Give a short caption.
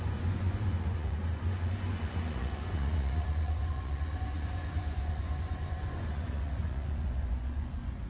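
MBTA commuter train departing, its cars rolling by with the diesel locomotive pushing at the rear: a loud, steady low engine drone with wheel and rail noise.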